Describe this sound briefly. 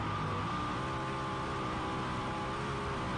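Onboard sound of a USAC 410 non-wing sprint car's 410-cubic-inch methanol V8 racing on a dirt oval, its pitch rising and falling as the throttle comes off for the corners and back on down the straightaways. A steady high tone runs above the engine.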